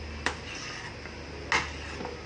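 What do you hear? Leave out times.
A spoon tapping and knocking against the side of a mixing bowl while stirring condensed milk into thick whipped cream: about nine light, irregular clicks.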